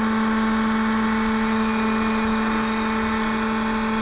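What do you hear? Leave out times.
Small brushless motor, mounted on a wooden plate for a balance check, running at a steady whine.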